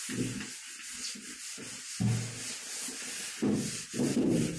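A handheld eraser rubbing back and forth across a whiteboard, wiping off marker writing, with a few soft bumps among the strokes.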